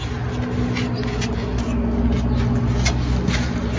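Concrete pavers being handled and set down on a sand bed, with a few light clicks and one sharp clack near the end, over a steady low hum.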